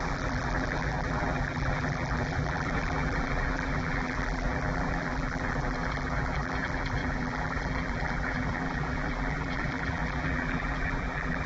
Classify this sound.
Soundscapes > Nature